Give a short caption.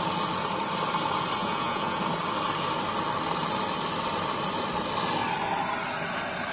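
Gas brazing torch flame burning with a steady hiss while brazing a copper refrigerant pipe joint at a refrigerator compressor.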